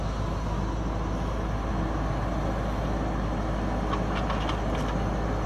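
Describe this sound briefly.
Diesel engine of a John Deere tracked knuckleboom log loader running steadily under load as it handles and loads logs onto a log truck.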